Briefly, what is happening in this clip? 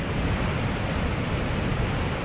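Kivach waterfall close by, a steady loud rush of white water over rock.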